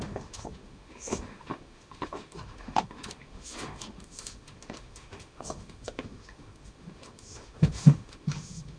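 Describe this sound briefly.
Young Prague Ratter puppies eating dry kibble from bowls and scuffling: a run of small crunches and clicks.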